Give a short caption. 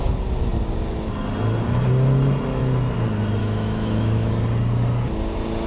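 A four-wheel drive's engine under load on beach sand, revving up and settling back several times, over wind and tyre noise.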